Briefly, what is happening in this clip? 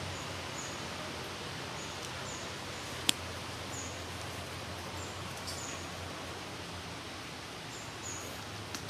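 Forest ambience.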